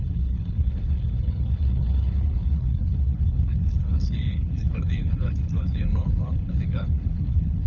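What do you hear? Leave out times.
Steady low rumble of a car driving, heard from inside the cabin: engine and tyres on a wet, slushy road.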